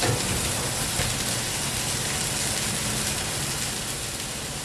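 Onion, carrot, garlic and shredded fresh cabbage sizzling as they fry in hot oil in a heavy-bottomed pot, over a steady low hum. A couple of light knocks come in the first second or so.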